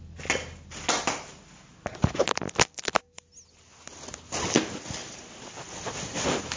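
Handling noise from the camera being grabbed and moved: irregular rustling, scraping and sharp clicks close to the microphone, starting about half a second in, with a brief lull near the middle.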